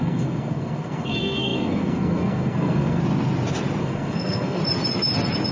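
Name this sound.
ladle stirring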